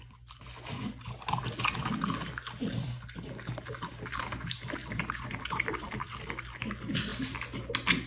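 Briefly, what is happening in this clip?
A French bulldog chewing and crunching treats: irregular bouts of short crunches and jaw clicks.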